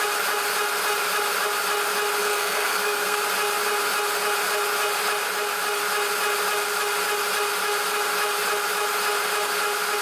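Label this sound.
CNC router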